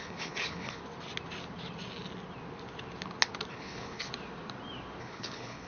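Scissors cutting a circle out of a thin plastic yogurt lid: a run of short snips, thickest in the first half, with one sharp loud click about halfway through. A steady low hum runs underneath.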